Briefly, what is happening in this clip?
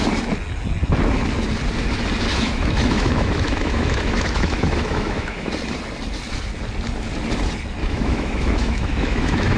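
Wind rushing over the handlebar camera's microphone as a mountain bike rolls quickly down a wet dirt trail, mixed with tyre rumble and rattles from bumps.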